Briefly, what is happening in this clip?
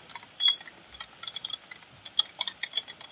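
Raindrops striking the metal casing of a window air conditioner.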